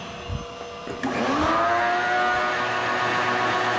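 Shop vacuum switched on about a second in: its motor whine rises as it spins up, then holds steady as it draws chips away from the end mill. Before it starts, the CNC mini mill runs more quietly with a steady tone.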